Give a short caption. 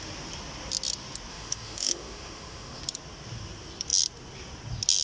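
Metal hand tools clicking and scraping at an engine's bolt hole during thread tapping.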